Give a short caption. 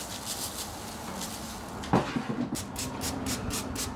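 A condiment shaker being shaken over a box of fish and chips.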